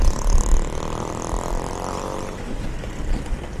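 Motorcycle engine running at low speed, with wind rumbling on the microphone. A humming engine note fades out a little under three seconds in.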